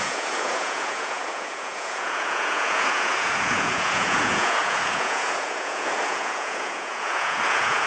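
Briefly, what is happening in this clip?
Sea waves washing with a steady hiss, with wind buffeting the microphone in gusts.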